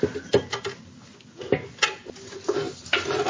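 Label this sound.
hand tools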